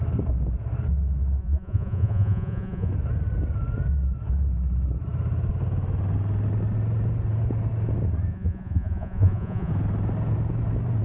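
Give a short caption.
Motorcycle engine running while the bike is ridden, the revs rising and falling, under a heavy low rumble.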